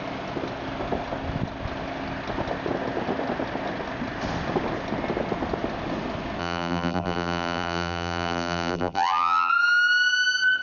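Scania P280 fire engine's diesel engine running as the appliance moves off. About eight and a half seconds in, its siren starts: a quick rising sweep up to a loud, steady high tone held for about two seconds.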